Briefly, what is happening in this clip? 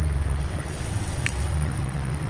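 A steady low hum of running machinery.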